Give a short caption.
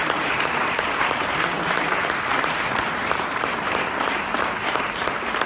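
Audience applauding steadily, starting right at the outset, with sharp individual claps from someone close by standing out above the crowd.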